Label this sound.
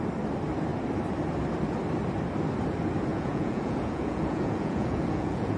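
thunderstorm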